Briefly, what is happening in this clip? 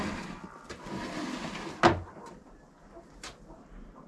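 Water from a hose rushing and splashing into a metal stock-water tub.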